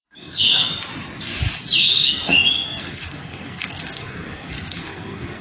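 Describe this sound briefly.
Bulbul singing: three short whistled phrases, each sliding quickly down and levelling off into a brief held note.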